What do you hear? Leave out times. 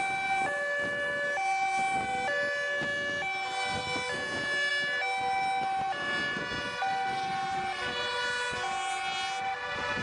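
Sirens of several emergency vehicles in a convoy sounding together, each a two-tone siren stepping between a high and a low note, overlapping out of step. Engine and road noise run underneath.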